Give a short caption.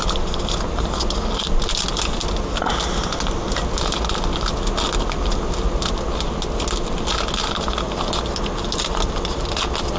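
Trading card pack wrapper crinkling and crackling in the hands as it is torn open, in many small irregular crackles over a steady low hum.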